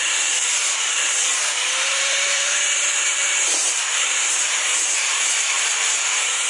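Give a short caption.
Electric angle grinder with a sanding pad running steadily while it sands a wooden knife handle, the motor's whine mixed with the hiss of abrasive on wood.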